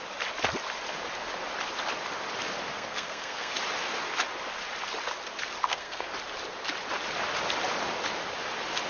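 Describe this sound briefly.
Ocean surf.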